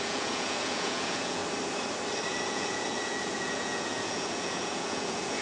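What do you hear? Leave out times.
Steady machinery noise.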